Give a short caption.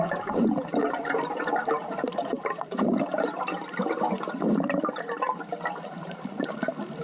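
Underwater sound of a scuba diver's breathing heard through a camera housing.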